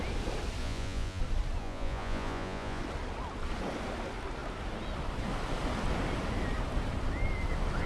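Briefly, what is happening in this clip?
Small waves washing onto a sandy beach.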